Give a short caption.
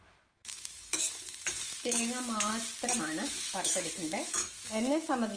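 Grated coconut sizzling as it is stirred and fried in a steel pan.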